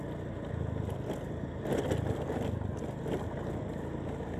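Motorcycle engine running steadily as the bike rides along, mixed with road noise, with a brief louder rush of noise about two seconds in.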